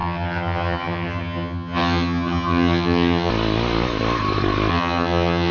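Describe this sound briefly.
Off-road motorcycle engine revving and running under load on a dirt trail, the pitch rising and falling with the throttle.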